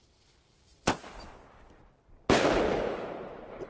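Weco firework going off: a sharp crack about a second in, then a much louder bang about a second and a half later that dies away in a long echo.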